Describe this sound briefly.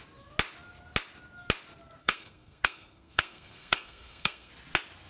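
Hand hammer forging red-hot disc-plough steel on a steel anvil.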